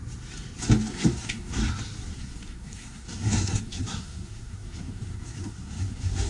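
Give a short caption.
Hands working through oily sludge in a sailboat's bilge: irregular knocks, scrapes and wet handling noises, with a few louder knocks scattered through.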